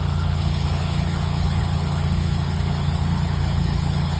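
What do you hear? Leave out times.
A motor running steadily at idle, a constant low hum with no change in speed.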